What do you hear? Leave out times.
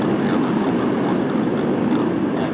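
Jet airliner's engines: a loud, steady rumble.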